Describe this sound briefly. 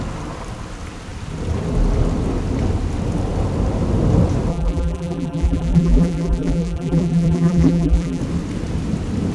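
Close thunder.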